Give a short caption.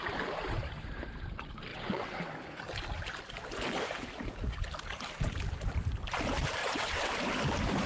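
Shallow lake water sloshing and splashing as a large flathead catfish is held and let go by hand at the water's edge.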